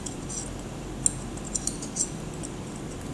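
A few faint, scattered metallic clicks and scratches as a pointed metal tool works around the bearing seat at the shaft of a Leybold Turbovac 150 turbomolecular pump's motor housing.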